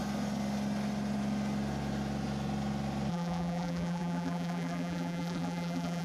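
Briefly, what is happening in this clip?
Compact tractor engine running steadily as the tractor is backed into a shed.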